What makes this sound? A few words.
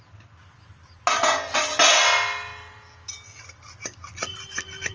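cookware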